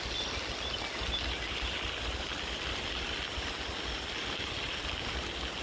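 Bicycle tyres rolling over a gravel towpath: a steady rolling noise with scattered small ticks of stones, with wind rumbling on the microphone.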